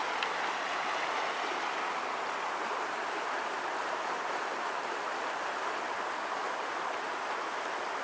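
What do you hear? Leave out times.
Mountain stream rushing over boulders in small cascades.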